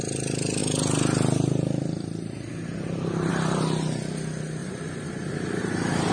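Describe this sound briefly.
Small rice combine harvester's diesel engine running under load while harvesting, a steady drone whose loudness swells and eases.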